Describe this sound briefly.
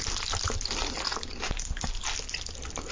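Close-miked eating of Jjapagetti black-bean noodles and green onion kimchi: wet, irregular chewing and crunching with many small mouth clicks.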